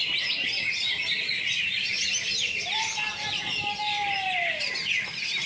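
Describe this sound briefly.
Many caged greater green leafbirds (cucak hijau) singing at once in competition: a dense, continuous chorus of rapid high chirps, trills and whistles, with a few slower lower gliding calls now and then.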